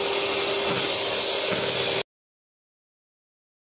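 Electric hand mixer running steadily, its beaters whisking egg batter in a bowl, with a steady motor whine. The sound cuts off abruptly a little over two seconds in, and total silence follows.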